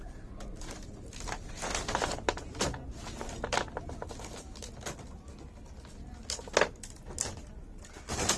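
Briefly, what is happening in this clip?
Split bamboo strips rustling, scraping and clicking as they are worked by hand into a woven hut floor, in irregular bursts.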